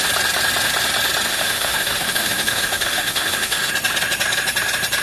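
Homemade single-cylinder vertical steam engine, 3-inch bore by 3-inch stroke, running on steam from a boiler: a fast, even chuffing beat over a steady hiss of escaping steam.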